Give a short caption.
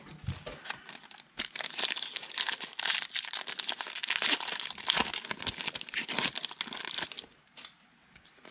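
Plastic wrapping on trading-card packs being torn open and crinkled, with packaging and cards handled in many small clicks and rustles.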